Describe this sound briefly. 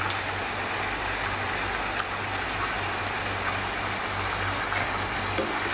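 Steady rushing, hissing noise with a low hum from the stovetop as chicken pieces cook in a stainless steel pot on a gas stove.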